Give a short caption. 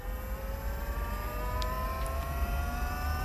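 Electric power steering pump running on the truck's firewall with a fairly loud whine that climbs slowly and steadily in pitch over a low hum.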